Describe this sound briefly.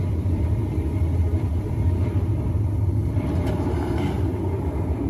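Loud, steady low rumble from the water-and-light show's soundtrack played over its loudspeakers.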